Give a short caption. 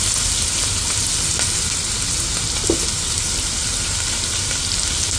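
Food sizzling as it fries in a pan.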